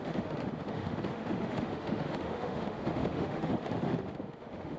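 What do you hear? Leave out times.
Lockheed Martin C-130 Hercules turboprop engines running as the aircraft taxis, a loud steady rush, mixed with wind buffeting the microphone.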